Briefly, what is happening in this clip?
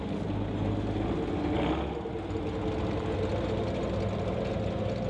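A vehicle engine running steadily, its speed changing a little now and then.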